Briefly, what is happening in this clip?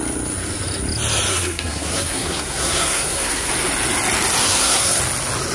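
Wind rushing over the action-camera microphone on a moving bicycle.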